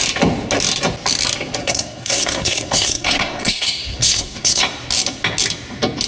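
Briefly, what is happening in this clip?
Socket ratchet wrench clicking rapidly in long runs, with a few short pauses, as the 14 mm bolts holding the rear bumper beam are backed out.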